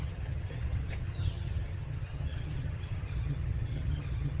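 Outdoor ambience: a steady low rumble with faint, scattered high-pitched chirps above it.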